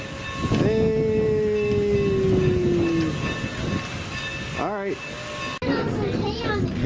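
Steam locomotive whistle blowing one long note of about two and a half seconds, its pitch sagging slightly as it goes. Voices follow near the end.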